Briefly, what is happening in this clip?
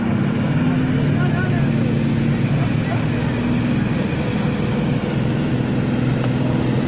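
Motor vehicle engine running under load as the vehicle drives through floodwater on the road.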